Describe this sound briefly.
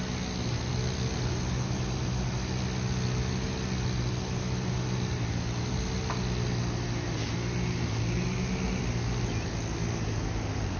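A vehicle engine idling steadily, a low even drone, with a few faint clicks.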